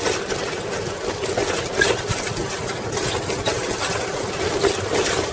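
1995 Schwinn Classic Cruiser bicycle rolling over a wooden plank bridge deck and onto pavement: a steady mechanical rattle and hum from the tyres and frame, broken by a few sharp knocks.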